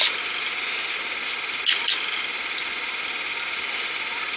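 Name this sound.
packaging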